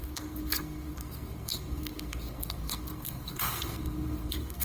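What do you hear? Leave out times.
Clear slime being squeezed and pressed into a bowl of small foam beads, with many small clicks and crackles from the beads.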